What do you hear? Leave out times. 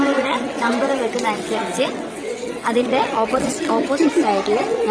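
Speech: voices talking and chattering throughout, with no single clear speaker.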